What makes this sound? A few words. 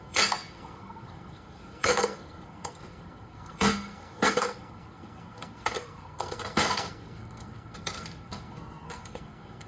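scooter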